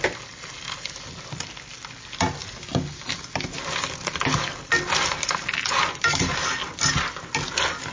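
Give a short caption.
Whole crawdads being stir-fried in a hot pan: oil sizzling while the shells and a spatula clatter against the pan in many sharp clicks and knocks.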